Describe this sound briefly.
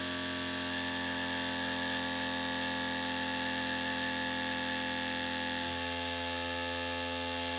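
Small DC motor salvaged from a CD drive, driving a homemade fan.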